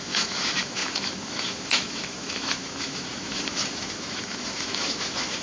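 Wooden blocks of a snake cube puzzle clicking and knocking together as latex-gloved hands twist them, over a soft rustle of the gloves. One sharp click a little past one and a half seconds in is the loudest; the rest are faint scattered ticks.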